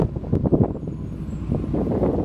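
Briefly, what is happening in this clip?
1982 Chevrolet K5 Blazer's 454 big-block V8 idling steadily.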